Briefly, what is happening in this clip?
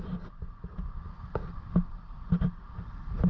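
Wind buffeting the microphone as a steady low rumble.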